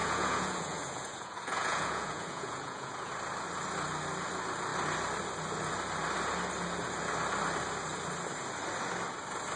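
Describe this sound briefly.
Ford 655A backhoe's diesel engine running steadily.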